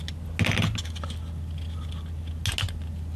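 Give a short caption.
A few short clicks and clinks of handling noise as the pried-open plastic power bank shell and its cell are turned over in the hands among small tools.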